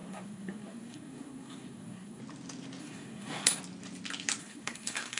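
A crisp bite into an iceberg-lettuce-wrapped burger, a sharp crunch about three and a half seconds in, followed by a run of quick crunching chews. Before the bite there is only faint handling of the leaves over a low steady hum.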